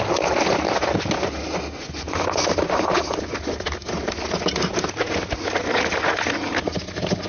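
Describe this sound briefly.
A cloth rag dampened with isopropyl alcohol rubbing and rustling along a motorcycle wiring harness, wiping off adhesive residue left by electrical tape, with many light clicks and rattles as the wires and plastic connectors are handled.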